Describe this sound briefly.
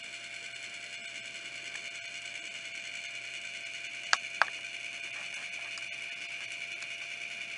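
Small motor of a rotating display turntable running with a steady whir and a thin hum.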